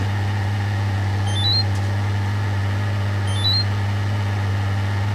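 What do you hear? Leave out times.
Electrolux EW7H578S heat-pump tumble dryer running with a steady low hum while the laundry tumbles in the drum.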